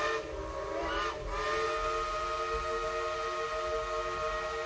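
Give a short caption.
Steam locomotive's whistle blown in one long blast, sounding several notes together as a chord over a hiss of steam.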